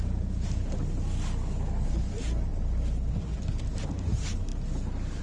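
Fishing charter boat's engine running with a steady low hum, with wind buffeting the microphone and a few short hissing gusts.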